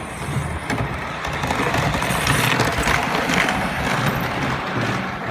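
HO-scale model train running past on the layout, its wheels clicking and rattling over the rail joints with a low motor hum; it grows louder to a peak in the middle and fades toward the end.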